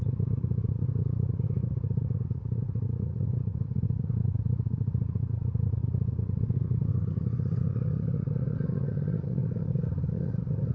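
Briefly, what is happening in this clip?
Motorcycle engine running steadily.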